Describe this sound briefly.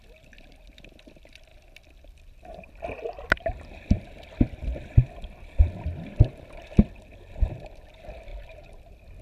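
Muffled underwater water movement and gurgling picked up by a submerged camera.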